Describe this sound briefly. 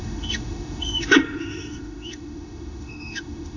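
Short, high, scattered chirps from downy peregrine falcon chicks (eyases) as the adult feeds them torn-off pieces of prey, over a steady low hum.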